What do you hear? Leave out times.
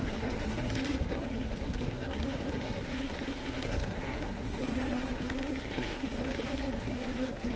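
Bicycle rolling over a cobblestone road: the tyres rumble and the bike rattles continuously over the stones.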